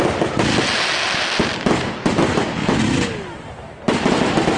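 Aerial fireworks bursting overhead, a rapid string of sharp bangs with a dense crackle about a second in. There is a short lull, then another loud bang about four seconds in.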